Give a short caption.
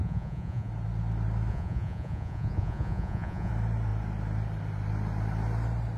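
Diesel engine of a loaded dump truck labouring as it pulls through mud.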